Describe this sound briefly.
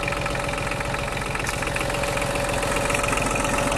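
Kubota KH-35 Bullpet mini excavator's diesel engine idling steadily.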